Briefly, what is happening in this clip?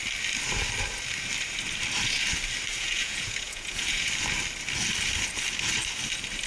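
A dog sled running over snow behind a team of huskies: a steady hiss of the runners with scattered small knocks and creaks from the sled.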